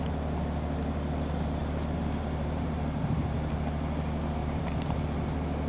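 A steady low hum under a haze of background noise, with a few faint ticks.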